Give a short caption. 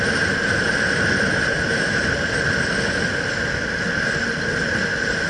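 Motorcycle riding along the road, with wind rush and a steady high whine.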